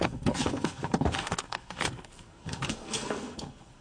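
Hard plastic dinosaur toys knocking and clacking as they are shifted and set down on a wooden surface: a quick run of knocks in the first two seconds, then a few more about three seconds in.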